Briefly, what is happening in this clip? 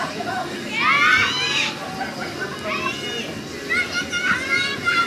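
Children shouting and calling out, with several high-pitched calls that rise and fall, over a steady background of chatter.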